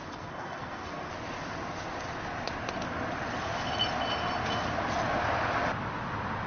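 Rustling and a few sharp clicks of handling in dry leaf litter over a steady outdoor background hiss, with a brief high tinkling about three and a half seconds in. About five and a half seconds in it changes suddenly to a steadier, quieter background.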